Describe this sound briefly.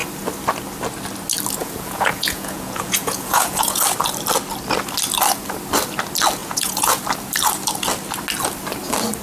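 Close-miked eating of spicy cold noodles with young radish kimchi, cucumber and whelk, and a pan-fried dumpling: a steady run of crisp crunches and wet mouth clicks while chewing.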